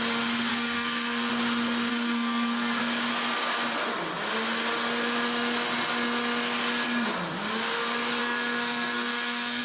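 Countertop juice blender running, its motor chopping red chilies, chili padi and garlic into a wet chilli paste with a steady hum. The motor briefly slows twice, about three and a half and six and a half seconds in, then picks back up.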